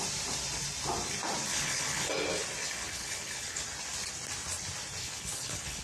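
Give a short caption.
Potato pieces sizzling as they fry in a black kadai, with a steady high hiss.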